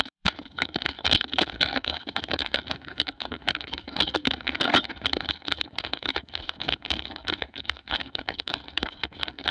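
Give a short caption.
A Jämthund (Swedish elkhound) running hard through forest undergrowth with a camera strapped to it: rapid, dense rustling and crashing of brush against the dog and the camera, with quick footfalls.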